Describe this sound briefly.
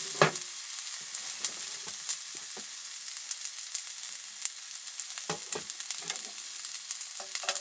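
Fried rice sizzling in a stainless steel pot on a portable gas stove.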